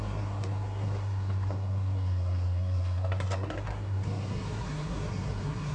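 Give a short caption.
Kubota U17 mini excavator's three-cylinder diesel engine running steadily as the machine digs and dumps soil, with a few short clatters from the bucket and falling dirt.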